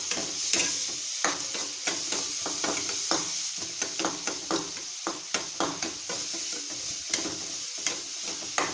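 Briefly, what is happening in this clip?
Chopped onions and green chillies frying in oil in an aluminium kadai, sizzling steadily while a spatula scrapes and taps against the pan as they are stirred.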